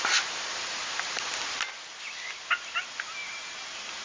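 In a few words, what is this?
turkey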